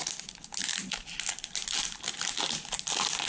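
Foil wrapper of a Pokémon TCG booster pack crinkling in the hands as it is worked open: a dense, irregular run of sharp crackles.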